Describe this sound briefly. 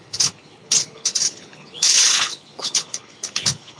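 Small birds chirping in the background, with a faint steady low hum, while scattered sharp clicks and rustles come from gear being handled.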